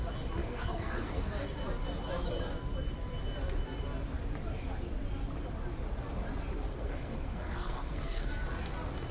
Taipei Station, Taipei City - Walk into the station
Walk into the station, Walking on the ground floor
Taipei City, Taiwan